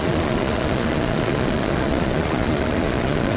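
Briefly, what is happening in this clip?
Vintage BMT Standard, D-type and BU gate-car museum train running through an underground subway station: a steady loud rumble of steel wheels on rail.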